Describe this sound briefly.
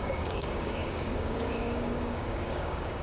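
Outdoor ambience with small birds chirping briefly a few times.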